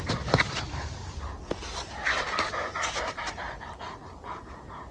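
Pit bull panting rapidly, out of breath after pulling a skier, getting fainter toward the end.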